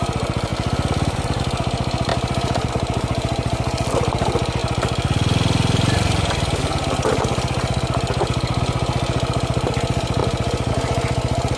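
Motorcycle engine running steadily as the bike is ridden over a rough, rocky dirt track, swelling briefly about five seconds in, with a few sharp knocks along the way.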